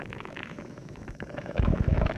kill van kull staten island
waves hydrophone recording